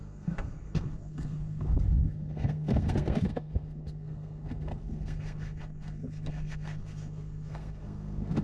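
Knocks and thumps of handling on a fiberglass bay boat, loudest about two to three and a half seconds in and again near the end, over a steady low hum.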